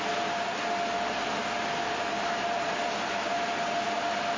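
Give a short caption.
Olive mill machinery running: a loud, even mechanical noise with one steady tone running through it.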